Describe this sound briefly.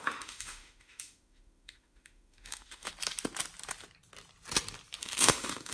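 Hands working a glass tray of glitter-topped slime and clay pieces.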